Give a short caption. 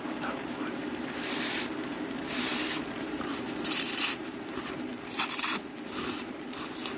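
A man slurping ramen noodles off metal chopsticks.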